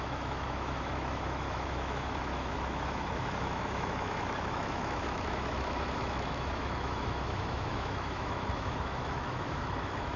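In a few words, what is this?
truck engine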